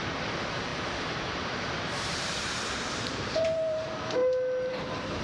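Inside an R68 subway car: steady equipment noise, a short hiss of air about two seconds in, then the falling two-note door-closing chime about three and a half seconds in, signalling that the doors are closing.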